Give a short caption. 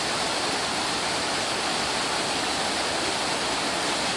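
Water pouring over a dam's weir and churning over rocks below: a steady, even rush, strongest in its high hiss.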